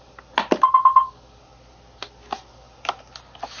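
Two clicks as the Clean button of an iRobot Roomba is pressed, then a quick run of about five short beeps from the Roomba as its manual-advance test mode steps on to the next test. A few faint clicks follow.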